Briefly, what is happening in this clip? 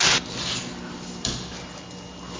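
Paper being torn by hand: two short ripping sounds.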